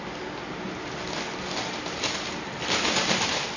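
Thin clear plastic bag crinkling as it is handled. It builds about a second in and is loudest near the end.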